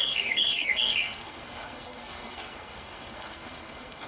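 A bird calling outside: a quick run of about four short, falling chirps in the first second or so, then it stops.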